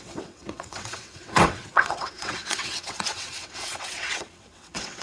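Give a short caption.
A sheet of cardstock being handled, lifted off a magnetic stamping platform and laid down.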